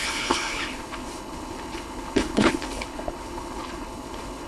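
Small electric screwdriver's motor whirring and winding down, stopping about a second in. Then two sharp clicks close together from the plastic charger housing being handled, and another click near the end.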